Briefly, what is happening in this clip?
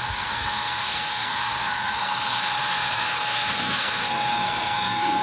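Handheld electric paint sprayer running: a steady loud hiss of atomised water sealer with a constant high whine from the sprayer, spraying the wood.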